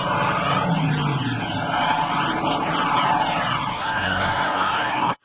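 Six-wheeled army truck's engine running as it ploughs through a fast river, over a steady rush of water and spray. The engine note drops about a second in. The sound cuts off abruptly near the end.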